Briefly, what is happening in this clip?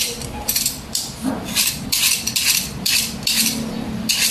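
Raw potato being peeled with a vegetable peeler.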